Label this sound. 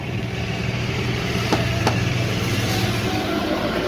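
motor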